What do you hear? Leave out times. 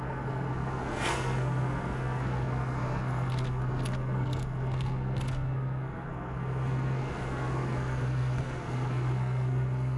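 Coach diesel engine running steadily under load at cruising speed, heard from inside the cab as a continuous low drone with road rumble.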